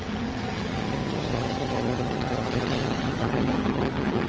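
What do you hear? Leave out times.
Forestry mulcher on an ASV compact track loader running under load, its engine and cutter drum grinding through brush and saplings.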